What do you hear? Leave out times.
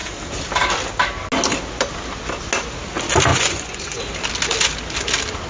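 Aluminium foil crinkling and rustling, with light clicks and knocks, as a foil-wrapped fish is handled and set down on a wire grill over a charcoal stove.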